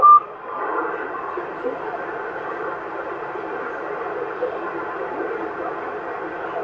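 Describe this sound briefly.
A distant station's voice received over a CB radio on 27.625 MHz, thin and narrow with no bass or treble, over a steady hiss of band noise.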